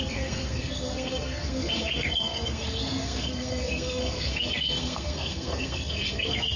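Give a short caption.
Morning chorus of wild songbirds chirping and calling with many short calls, over a steady high insect trill.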